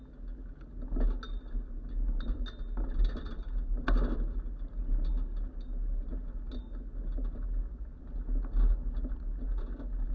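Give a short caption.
A moving bicycle heard from a bike-mounted camera: a steady low rumble of wind and road, with constant light rattling and clinking from the bike and the mount. Sharper knocks come over bumps several times.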